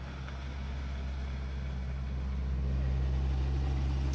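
A safari vehicle's engine idling with a steady low hum, heard from inside the vehicle, growing a little louder over the few seconds.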